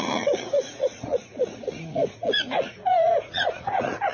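A man laughing in a run of short, high-pitched falling 'ha' sounds, about three or four a second, with one drawn-out note about three seconds in.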